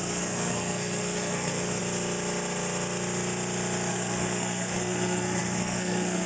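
Regenerative acceleration generator prototype with a commutator, running steadily at about 1,770 RPM with one coil driven as a motor. It makes a constant mechanical hum with several steady tones over a hiss.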